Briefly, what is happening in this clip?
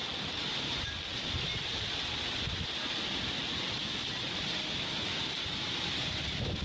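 Heavy rain pouring steadily in a severe thunderstorm, with low rumbling underneath from wind and thunder.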